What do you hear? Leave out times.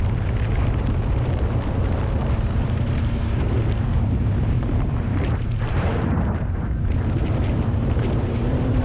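Dirt bike engine running under load on a trail.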